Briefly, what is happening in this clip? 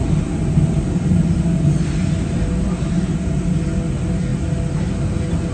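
W8-class tram running along the track, heard from inside its wooden saloon: a steady low rumble from the wheels and running gear, with a faint steady hum above it.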